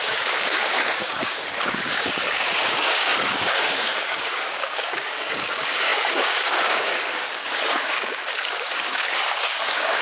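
Sea water washing and sloshing against breakwater rocks in an irregular wash, with a brief sharper hit about six seconds in.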